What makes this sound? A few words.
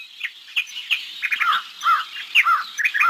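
birds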